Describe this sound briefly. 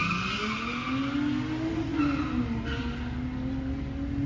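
Two cars launching off a drag-strip start line: a brief tyre squeal at the launch and an engine revving hard.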